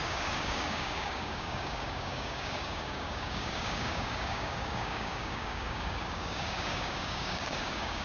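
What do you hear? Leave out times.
Steady rushing noise of wind and gentle surf on the seashore.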